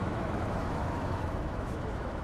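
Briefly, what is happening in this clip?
Hero motorcycle's engine running, with steady road and traffic noise around it.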